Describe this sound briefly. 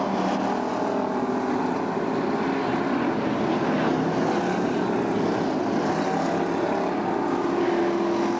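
A pack of dirt-track street stock cars racing, their engines running together in a steady loud drone that wavers up and down in pitch as the cars circle the oval.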